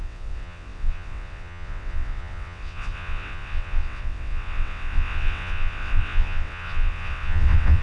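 Mountain bike descending a dirt singletrack: wind rumble on the mounted camera's microphone, tyres rolling over dirt, and a run of heavy thumps as the bike hits bumps near the end.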